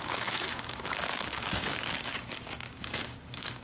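Plastic packaging bag crinkling and rustling against a cardboard box as a small USB charger is unpacked, a run of irregular crackles that thins out near the end.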